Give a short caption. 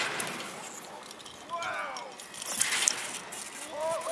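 A rope jumper's wordless yells during the fall and swing on the rope: short cries early.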